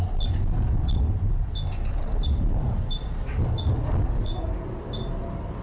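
Tram running, a steady low rumble of the car moving along the rails. Over it, a short high beep repeats about one and a half times a second, eight times, then stops about five seconds in.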